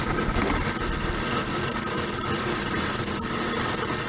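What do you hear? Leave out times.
Milling machine running while an end mill cuts a keyway into the arbor press's pinion gear shaft: a steady motor and spindle hum.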